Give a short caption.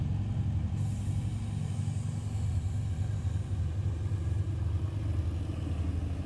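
Hitachi diesel-electric locomotive pulling out with a passenger train: a steady low engine drone that grows gradually louder as it approaches and draws alongside.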